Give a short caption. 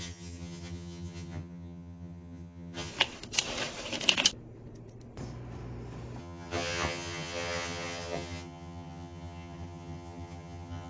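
Kitchen food-prep handling sounds in separate bursts.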